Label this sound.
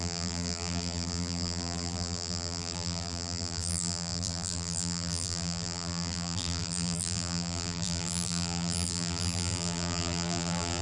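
insects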